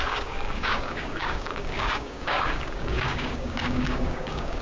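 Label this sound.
footsteps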